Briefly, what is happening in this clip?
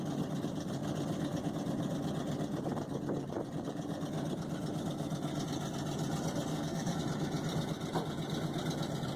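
Chevrolet 3/4-ton pickup engines idling steadily as one truck creeps forward to take up the slack in a tow chain.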